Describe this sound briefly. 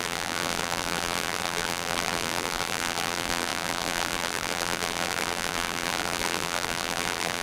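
Steady rainfall.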